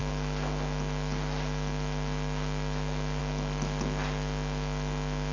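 Steady electrical mains hum, with a few faint taps a little under four seconds in.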